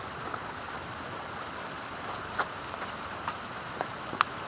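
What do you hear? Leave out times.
Shallow creek running over rock ledges in a steady hiss.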